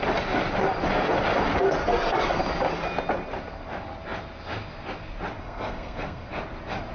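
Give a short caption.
Southern Railway 2-8-0 steam locomotive No. 401 under steam.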